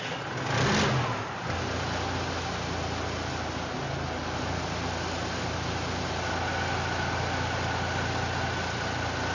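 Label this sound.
truck engine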